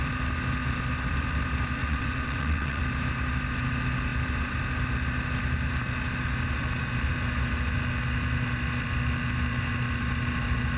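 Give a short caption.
Vehicle engine running steadily while riding, at an even speed with no revving up or down.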